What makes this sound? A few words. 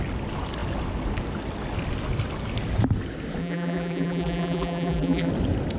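wind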